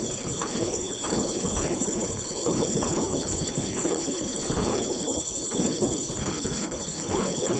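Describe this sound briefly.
Steady high chirring of crickets or other insects.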